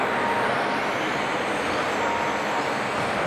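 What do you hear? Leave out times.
Several 1:10 scale 4WD electric RC touring cars racing, their motors whining up and down in pitch as they speed up and slow for corners, over a steady hiss.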